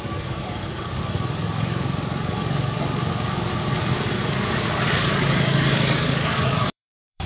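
Steady low outdoor rumble with no clear single source, cutting out to silence for a moment near the end.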